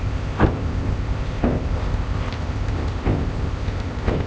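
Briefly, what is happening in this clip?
Wind rushing over a microphone held out of a moving passenger train, over the train's steady low rumble, with scattered short knocks and clanks from the running coaches.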